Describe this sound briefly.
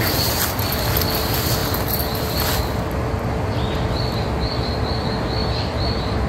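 Insects chirping.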